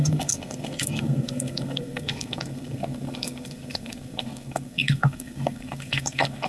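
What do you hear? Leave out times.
Close-up biting and chewing of crumbly grey clay: quiet.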